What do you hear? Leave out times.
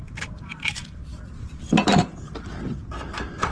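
Hand tin snips cutting a small piece of zinc sheet, with sharp metallic clicks and clinks of the sheet metal.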